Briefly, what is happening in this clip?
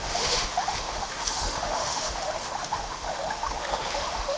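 Steady rush of a shallow river running over a pebbly bed.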